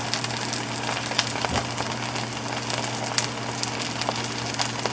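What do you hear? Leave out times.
Food frying in oil in a pan: a steady sizzle full of small crackling pops.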